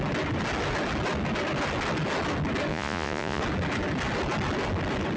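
Dhol-tasha drumming played very loud, so loud that the phone's microphone overloads and the drums come through as a steady, distorted roar.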